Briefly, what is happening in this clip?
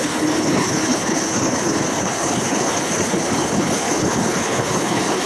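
A Siemens Combino tram heard from inside while running: a steady rumble of wheels and running noise.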